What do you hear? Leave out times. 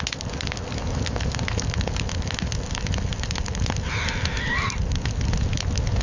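Wood campfire burning, crackling and popping in many sharp irregular snaps over a low steady rumble of flame.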